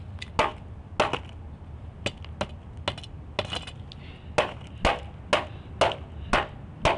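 Repeated sharp whacks of a long rod striking a mock laptop made of taped notebooks with real laptop parts inside. There are two hard hits in the first second and a half, a few lighter hits in the middle, then six hard hits about every half second near the end.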